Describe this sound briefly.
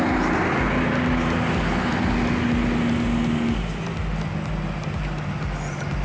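Heavy diesel trucks climbing past in low gear, engines running with a low, even throb.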